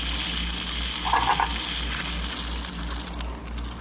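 Metal fidget spinner being handled and set spinning, with a short squeak about one and a half seconds in and a few light clicks near the end. Its bearing sounds rusty.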